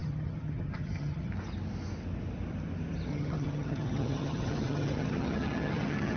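A motor's low, steady hum, growing gradually louder.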